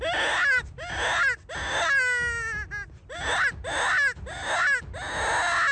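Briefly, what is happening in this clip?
Roe deer barking: a series of about seven loud, harsh alarm barks, each falling in pitch, the last one drawn out longest.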